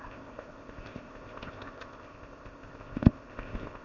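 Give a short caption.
Fuji Beartooth 27.5+ mountain bike rolling fast downhill on a dirt trail.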